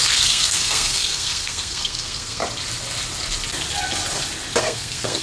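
Sliced onions hitting hot oil in a kadhai and sizzling. The hiss is loudest in the first second and then settles into a steady fry. A few short knocks come near the middle and near the end.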